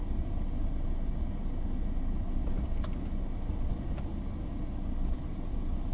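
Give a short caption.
A vehicle driving slowly on an unpaved dirt road, heard from on board: a steady low rumble of engine and tyres.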